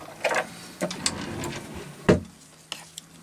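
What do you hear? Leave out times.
Rustling and crinkling as gloved hands handle and put down a sheet of blue thermal pad, with several sharp taps on the wooden desk.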